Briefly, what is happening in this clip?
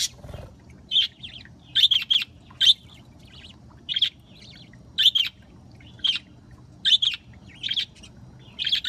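Budgerigars chirping.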